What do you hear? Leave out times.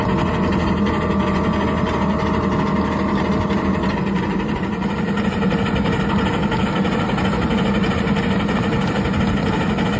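A 7¼-inch gauge live steam locomotive modelled on Florence & Cripple Creek No.7, running along the track and heard from the driver's cab. It makes a steady, busy mechanical rhythm of its running gear and wheels on the rails.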